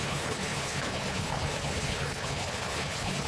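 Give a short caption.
Chopped garlic sizzling steadily in hot oil in a non-stick pan, stirred with a metal spatula that now and then taps the pan.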